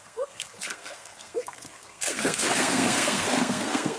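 Water splashing as a person wades fast through a shallow stream. It starts suddenly a little over two seconds in and stays loud, after a few short rising-and-falling calls.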